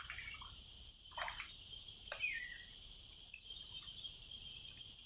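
Steady, high-pitched chorus of insects such as crickets in riverside forest, with a few faint brief sounds beneath it about a second and one and a half seconds in.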